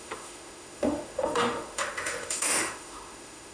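A few faint clicks and light knocks, scattered between about a half and two and a half seconds in.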